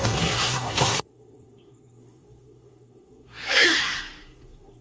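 Kitchen tap running onto a bowl in a stainless-steel sink, cutting off suddenly about a second in. About three and a half seconds in, a Korean shorthair cat gives one breathy yawn that ends in a squeak falling in pitch.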